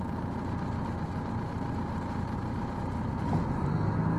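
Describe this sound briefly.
Detroit Diesel Series 60 engine of an MCI D4000 coach heard from inside the bus, running steadily at low revs with a steady whine.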